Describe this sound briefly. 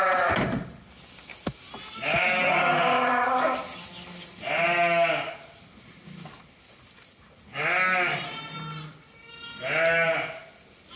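Ewe and lambs bleating in a straw pen: about six separate bleats, the first two long, the later ones shorter, the last one higher.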